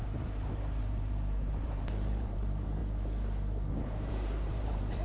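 Small fishing boat's engine running steadily under way, a low drone, with water rushing along the hull.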